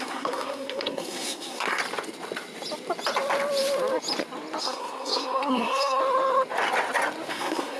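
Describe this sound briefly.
Hungry backyard hens clucking and making long, drawn-out calls, with scattered sharp clicks.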